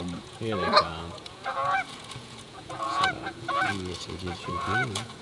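Canada goose honks and clucks: a run of short, bent calls at irregular intervals.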